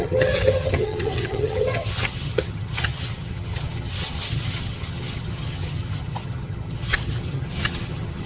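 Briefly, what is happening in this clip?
Garden loppers snipping through dry, dead plant stalks again and again at an uneven pace, with the rustle of the dry foliage being pulled away. A steady low hum runs underneath.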